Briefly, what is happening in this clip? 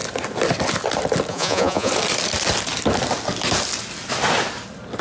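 Plastic shrink wrap being torn and crinkled off a Prestige football card mega box, and the cardboard box being opened, as a long stretch of irregular crackling.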